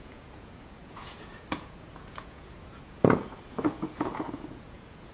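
Handling noises from refitting a side-by-side's plastic panels and fasteners: a few light clicks, a sharp knock about three seconds in, then a quick run of small clicks.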